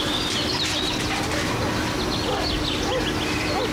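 Garden birdsong: many short, high chirps and twitters, joined by a few low, soft call notes in the second half.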